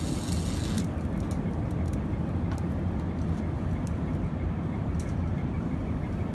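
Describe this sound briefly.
Stick arc welding on steel.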